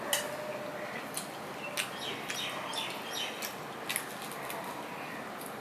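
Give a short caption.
Fingers picking apart a fried fish on a stainless-steel plate.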